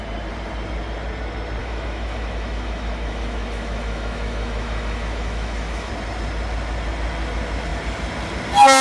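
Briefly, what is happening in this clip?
Leslie RS5T horn on a V/Line N class diesel locomotive.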